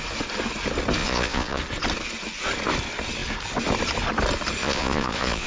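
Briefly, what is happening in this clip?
Mountain bike riding down a rocky, technical trail: tyres rolling and knocking over stones and roots, with the bike rattling and clunking irregularly throughout, and some wind noise on the microphone.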